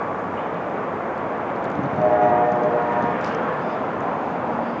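A steady outdoor rumble, with a horn-like chord sounding for about a second a little over two seconds in.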